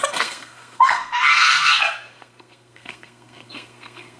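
A high, strained vocal cry about a second long, starting about a second in, followed by faint rustling and small clicks.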